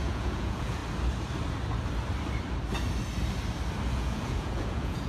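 Covered hopper cars of a grain train rolling over an elevated steel railway structure: a steady low rumble of wheels on rail, with one brief sharp click about two and a half seconds in.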